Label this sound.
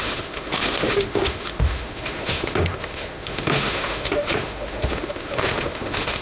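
footsteps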